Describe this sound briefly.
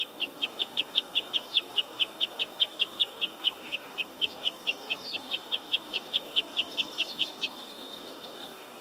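Bog birds singing.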